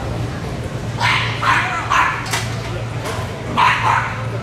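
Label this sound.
dog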